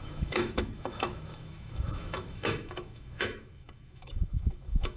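Metal clicks and clanks of rear drum brake shoes and their springs and hardware being shifted by hand on the backing plate while they are lined up: about six sharp clicks, the loudest two near the middle, with soft knocks near the end.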